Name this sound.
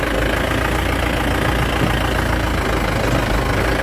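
vehicle engine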